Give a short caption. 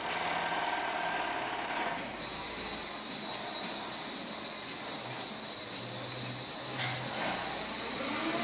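A forklift runs as it raises and tips a plastic harvest bin of grapes over a stainless-steel receiving hopper, against steady machinery noise.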